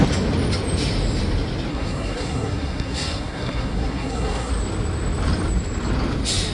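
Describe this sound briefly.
Bus's diesel engine heard from the front of the cab, running loudly.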